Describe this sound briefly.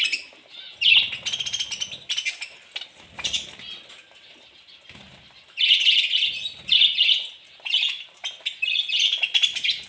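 A flock of budgerigars chattering: a dense, steady run of short chirps from many birds at once.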